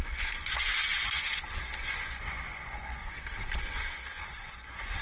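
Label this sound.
skis on snow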